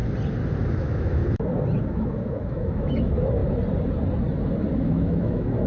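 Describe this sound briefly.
Fighter jet's engines rumbling steadily from far off.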